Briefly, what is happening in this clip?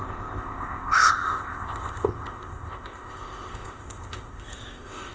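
Crow cawing: one caw.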